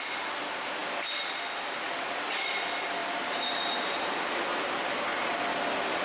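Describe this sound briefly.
Machinery running with a steady noise and a light hum.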